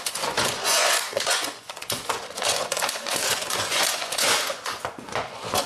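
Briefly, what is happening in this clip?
Flathead screwdriver prying at the plastic housing of a Cisco desk phone: a dense, irregular run of sharp plastic clicks, knocks and scrapes as the tip works at the case.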